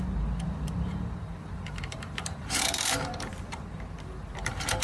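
Felix pinwheel arithmometer worked by hand: light clicks as its setting levers are moved, then a loud mechanical clatter as the crank is turned a little under halfway through. More clicks and a second clatter come near the end.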